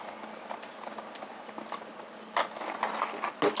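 A quiet room pause, then a single short click and, near the end, a quick cluster of small mouth clicks and lip smacks just before speech resumes.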